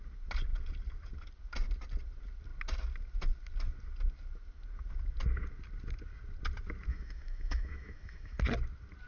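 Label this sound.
ice axe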